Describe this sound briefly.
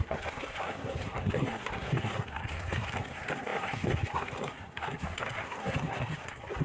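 Feet wading through shallow, muddy water: irregular splashing and sloshing.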